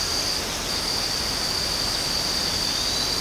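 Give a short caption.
Insects calling in a steady, high, continuous drone.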